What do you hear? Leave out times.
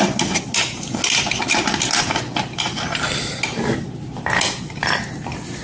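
Hand tools and small metal parts clinking and clicking against a Triumph 650 engine's primary cover as its fasteners are loosened and taken out.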